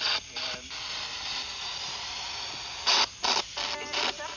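Spirit box (ghost box) radio sweeping through stations: a steady static hiss broken by short, choppy bursts of chopped radio sound, twice near the start and a quick cluster about three seconds in.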